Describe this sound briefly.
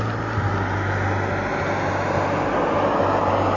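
Road noise from a moving car: a steady low engine hum under a rushing sound of tyres and air that grows a little louder.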